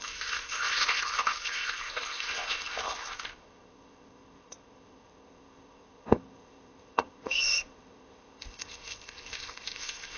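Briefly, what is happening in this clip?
Close-up handling sounds of small objects.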